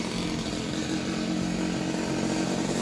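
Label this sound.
motor vehicle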